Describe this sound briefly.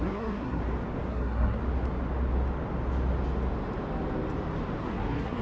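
Steady city street ambience with a low traffic rumble.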